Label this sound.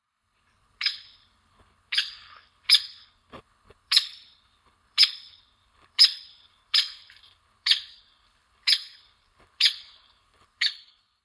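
woodpecker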